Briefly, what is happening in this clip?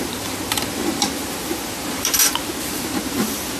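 Scattered light plastic clicks and taps from a TP-Link Tapo D230S1 battery video doorbell's housing being handled, as a pin is pressed into its pinhole to release the cover.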